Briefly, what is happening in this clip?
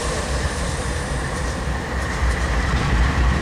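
Freight train of coal hopper cars rolling slowly on the rails, over the steady low rumble of diesel locomotives.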